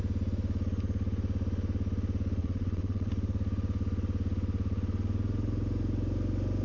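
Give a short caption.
Suzuki Djebel 250XC's single-cylinder four-stroke engine running at low road speed, its note going up and down with the throttle.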